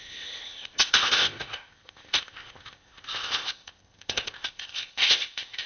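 Plastic Nerf blasters being handled and set down on a couch cushion: clattering plastic clicks and rustles in several bursts, with a sharp knock about a second in and another just past four seconds.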